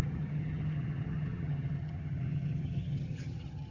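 Car engine running with a steady low rumble.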